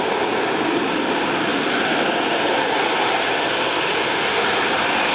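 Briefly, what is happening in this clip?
Boeing AV-8B Harrier II+ hovering, its single Rolls-Royce Pegasus vectored-thrust turbofan holding the jet up on engine thrust alone. The jet noise is loud and steady, with a few faint steady whining tones in it.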